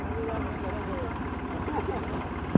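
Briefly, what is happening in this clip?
Tractor diesel engine idling steadily.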